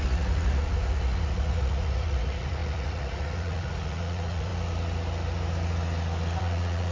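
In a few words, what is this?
truck engine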